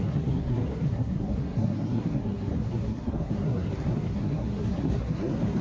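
Motorized wooden boat's engine running steadily under way, a constant low hum, with wind rushing over the microphone.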